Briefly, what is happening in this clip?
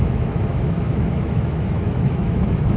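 Steady low rumble of a car heard from inside its cabin while driving: engine and tyre noise on the road.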